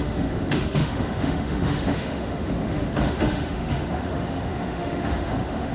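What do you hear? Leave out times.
Shibayama Railway 3500-series electric train heard from inside, running through a tunnel and into an underground station: a steady rumble of wheels on rail.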